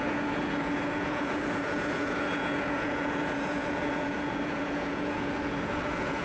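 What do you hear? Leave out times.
Four engines of a Boeing 747-400 freighter running at taxi power.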